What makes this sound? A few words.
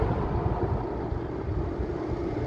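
tractor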